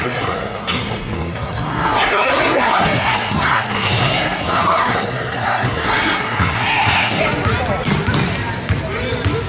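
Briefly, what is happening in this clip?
Basketball bouncing on a hardwood gym floor, repeated thuds echoing in a large hall, with voices calling out over the play.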